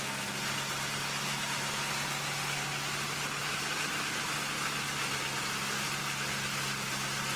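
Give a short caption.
Feucht OB Future II fallen-fruit harvester running at a steady hum as it drives along, its rotating pick-up brushes sweeping fallen apples and leaves into the machine.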